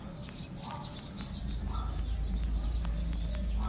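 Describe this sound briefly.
Birds chirping.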